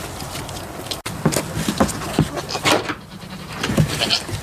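Goats moving about, with a string of short knocks and scuffs from their hooves on the ground and a plastic tub.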